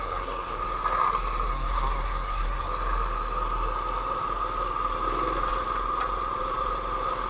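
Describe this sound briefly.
Sears Roper mini bike's small engine running steadily as the bike rides along, holding an even pitch, with wind rumble on the microphone beneath it.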